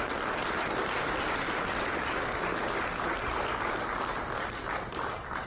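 Audience applauding, dying away in the last second.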